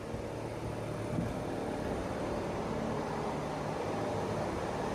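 Diesel engine of a 1979 Peterbilt 359 semi truck idling steadily with a low, even hum.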